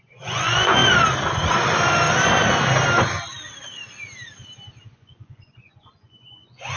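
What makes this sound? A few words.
power drill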